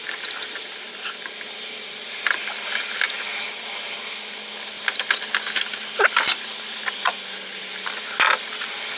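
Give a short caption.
Wire strippers and side cutters working a multicore wiring-loom cable.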